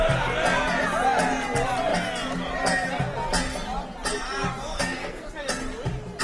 Cachoeira, Bahia, Brazil - Quinta do Preto Velho
Noite em Cachoeira na Rua 25, na quinta do Preto Velho.
Gravado com gravador Tascam DR 100
por Fred Sá
Atividade da disciplina de sonorização ministrado por Marina Mapurunga do curso de Cinema e Audiovisual da UFRB.
27 March 2014, 23:22